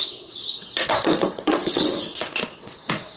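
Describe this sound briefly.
Clicks, knocks and rustles of kitchen items being handled and set down on a table, with birds chirping in the background.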